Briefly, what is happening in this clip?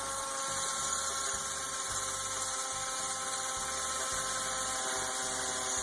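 Electric drill running continuously as its bit drills into the sheet-metal exterior vent hood of a microwave's exhaust. A steady motor whine that sinks slightly in pitch as the bit works.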